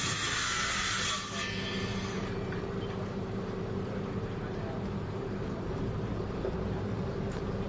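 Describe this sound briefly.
Twin Cummins diesel engines of a Meridian 441 with Zeus pod drives running at low speed while backing stern-in to a dock, a steady low hum.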